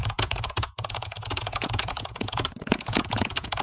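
Fast typing on a computer keyboard: a quick run of key clicks, broken by a couple of brief pauses.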